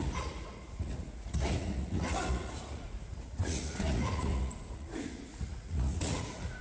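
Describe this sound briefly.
Irregular thumps and stamps of several pairs of karateka's feet landing, stamping and pushing off on a wooden sports hall floor during free sparring, with the odd punch or kick landing on padded gloves, echoing in the hall.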